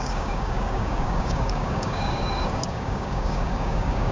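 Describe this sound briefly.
Steady low rumble of a car moving slowly through deep floodwater, heard from inside the cabin.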